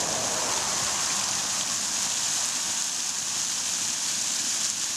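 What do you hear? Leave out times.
Snowmelt waterfall pouring down a rock face and splashing onto the stones below, a steady hissing splash.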